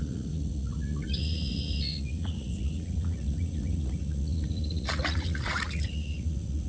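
A splash of water beside a small round boat about five seconds in, over a steady low rumble.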